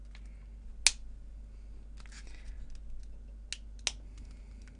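Sharp plastic clicks and cracks as the casing of an HP MU06 laptop battery pack is pried and cut open with a hand tool, with softer scraping between them. The loudest crack comes about a second in, and two more come close together near four seconds.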